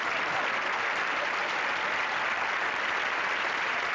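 Studio audience applauding steadily, a dense, even clatter of many hands clapping.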